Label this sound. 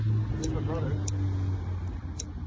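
car engine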